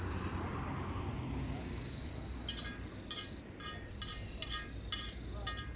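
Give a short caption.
Insects chirring steadily and high-pitched.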